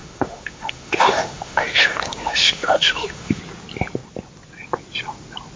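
Hushed whispering, with a few faint clicks in between.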